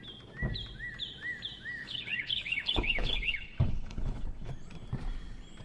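A songbird sings a quick series of repeated rising-and-falling notes that speed up and then stop a little past halfway. From about two and a half seconds in, louder knocks and low rumbling handling noise close to the microphone take over.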